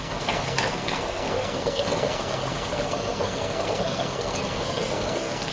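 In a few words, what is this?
simmering curry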